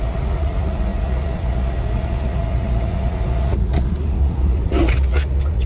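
Electric motor of the Suzuki Vitara's panoramic sunroof running with a steady whine for about four seconds and then cutting off, over a low rumble. A few light knocks follow near the end.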